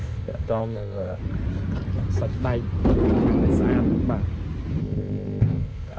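A man speaking in short snatches over a steady low rumble, with a loud rumbling rush lasting about a second and a half midway.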